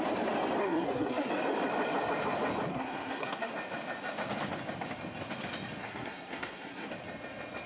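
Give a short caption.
Freight train cars, mostly tank cars, rolling past at speed, with a steady rumble and wheels clicking over the rail joints.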